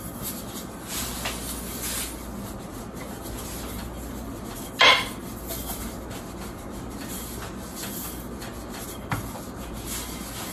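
Wooden rolling pin rolling out dough on a floured countertop: faint, steady rubbing. One sharp knock about halfway through and a lighter one near the end.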